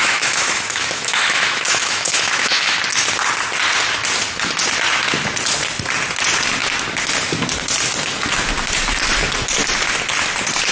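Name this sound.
clapping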